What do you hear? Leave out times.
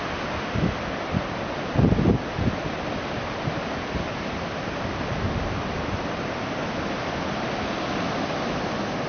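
Ocean surf breaking and washing up a flat sandy beach: a steady rushing of water and foam that swells and eases as each wave comes in. A few short low thumps of wind on the microphone.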